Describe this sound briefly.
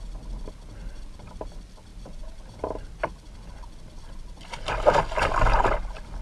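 Water splashing around a fishing kayak in several short bursts, with scattered light clicks and knocks in between.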